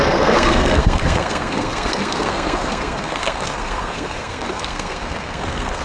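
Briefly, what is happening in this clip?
Sea water washing and lapping, a steady noisy wash that swells and fades.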